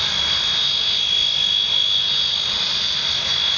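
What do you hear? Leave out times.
English Electric Canberra's two Rolls-Royce Avon turbojets running at ground idle: a steady, high-pitched whine over a constant rush.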